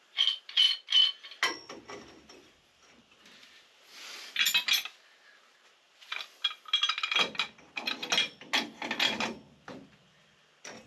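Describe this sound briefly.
Two steel pipe wrenches clicking, clinking and rasping on black steel pipe as a threaded joint is tightened against a back wrench.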